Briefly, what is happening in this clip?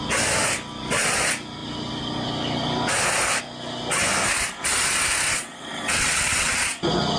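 Pneumatic air tool worked in short bursts.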